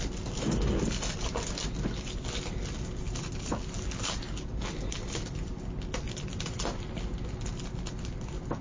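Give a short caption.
Trading-card packs being opened: wrappers crinkling and tearing, with scattered light clicks and taps as the cards are handled, all fairly quiet.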